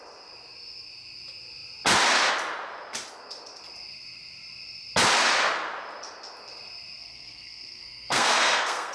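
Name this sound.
pistol gunshot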